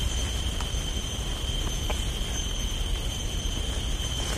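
Garden ambience: a steady, high-pitched insect drone over a low rumble.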